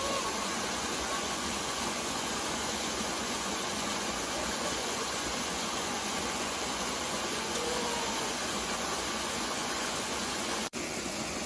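Small mountain-stream waterfall pouring over boulders into a shallow rocky pool: a steady rush of falling and splashing water.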